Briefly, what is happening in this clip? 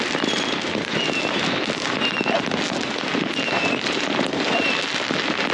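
Dense, continuous barrage of fireworks and firecrackers going off all around, many sharp pops and bangs over a constant crackling din.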